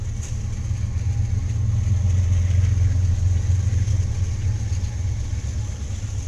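Several diesel-electric freight locomotives passing close by: a steady low engine rumble that swells to its loudest about halfway through, with a hiss above it.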